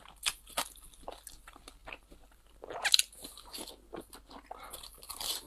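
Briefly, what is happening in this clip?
Close-miked eating: crunchy bites and chewing of a fried pastry crust, with many small crackles.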